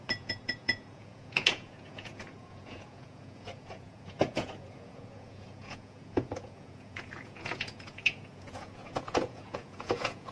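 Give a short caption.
Plastic measuring spoon and ingredient tubs handled while measuring out baking powder and baking soda.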